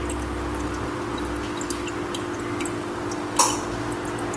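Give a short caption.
Small terrarium waterfall trickling steadily, with a low steady hum underneath and a few sharp knocks early on.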